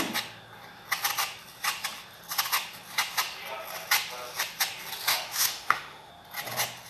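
Kitchen knife peeling the skin off a green apple: a string of short, sharp cutting and scraping strokes, irregularly spaced and at times several a second, with brief pauses between runs.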